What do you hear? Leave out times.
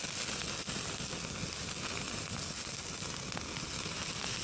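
Wood fire crackling with sharp pops under a grill rack, and burger patties sizzling on the grate.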